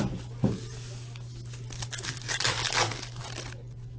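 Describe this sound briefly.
Plastic shrink wrap and a foil trading-card pack being torn open and crinkled by hand, in irregular bursts of tearing with pauses between, over a steady low hum.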